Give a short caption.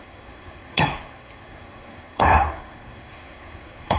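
A spatula knocking against a glass measuring cup while stirring liquid soft plastic bait mix.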